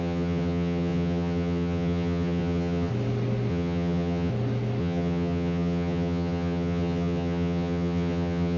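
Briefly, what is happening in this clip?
Steady electric hum of a running appliance motor or fan, with a few faint light taps as pepper pieces are set down on a silicone mesh dehydrator sheet.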